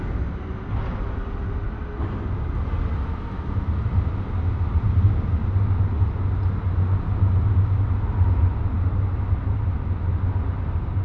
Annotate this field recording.
Sunday evening, a traffic triangle, almost no cars, but many trams passing-by, pedestrians in between. (Sony PCM D50, Primo EM172)